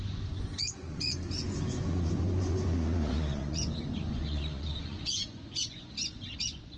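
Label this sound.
lovebird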